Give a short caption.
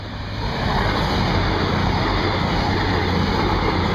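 Passenger train passing close by on the track.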